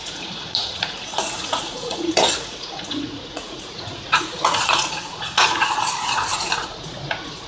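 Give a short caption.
Chopped onions sizzling in hot oil in a stainless steel kadai, being fried until golden.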